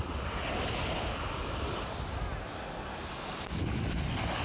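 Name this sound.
ocean waves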